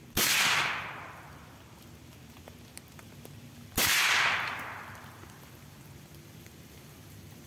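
Two shots from a Saiga-410 semi-automatic .410-bore shotgun, about three and a half seconds apart, each followed by an echo dying away over about a second.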